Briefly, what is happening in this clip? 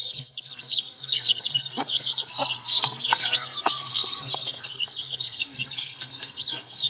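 A brood of chicks peeping without pause: many short, high, falling cheeps overlapping.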